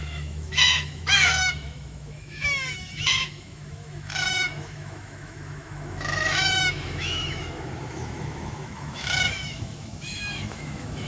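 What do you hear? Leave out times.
A flock of black cockatoos calling.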